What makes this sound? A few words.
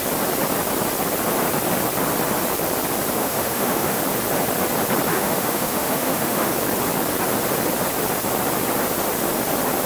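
noise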